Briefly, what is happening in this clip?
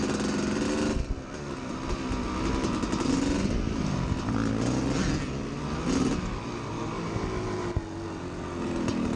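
1992 Kawasaki KX250's two-stroke single-cylinder engine under way, its pitch climbing and falling with the throttle.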